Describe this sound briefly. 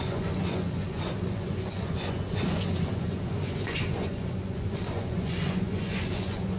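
Scattered rustles and small ticks of cloth hand puppets and a fork being handled, over a steady low hum.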